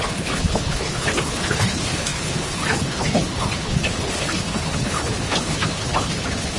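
Irregular light ticks and taps, scattered several times a second, over a steady low hum and hiss.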